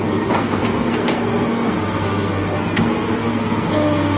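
Excavator's diesel engine running steadily, with a low hum and faint clicks; a higher steady tone joins near the end.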